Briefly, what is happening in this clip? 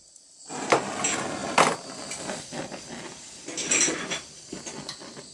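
A few light clicks and knocks of metal being handled.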